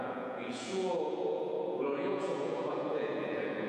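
Speech only: a man's voice talking continuously, a priest preaching a homily.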